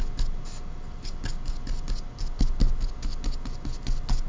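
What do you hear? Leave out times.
Paintbrush bristles stroking acrylic paint onto the painting surface: a soft, scratchy rubbing repeated stroke after stroke at an uneven pace.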